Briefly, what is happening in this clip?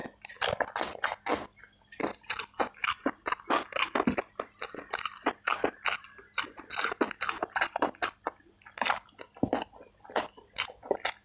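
Close-miked chewing of a mouthful of rice and side dishes.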